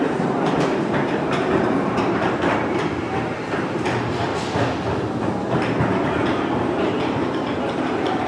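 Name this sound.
knocking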